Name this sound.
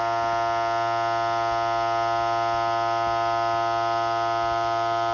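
vacuum sealer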